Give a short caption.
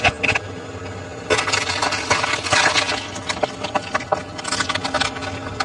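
Eggshells and a cardboard egg carton cracking and crunching under a slowly rolling car tyre, a run of irregular sharp crackles and snaps.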